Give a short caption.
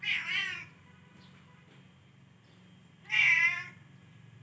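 A kitten meowing.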